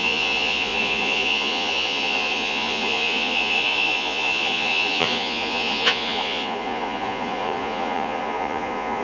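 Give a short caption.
Electric motor and rotor blades of a JinXinDa 325 RC helicopter whirring steadily with a high whine that fades and returns a few times as the throttle changes.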